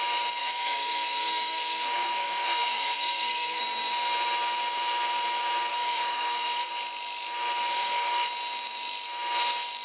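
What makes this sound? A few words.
belt sander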